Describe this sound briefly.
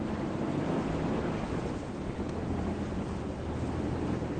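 Toyota 4Runner driving off-road on a dirt trail: a steady low engine drone under a loud rushing noise of tyres and wind on the microphone.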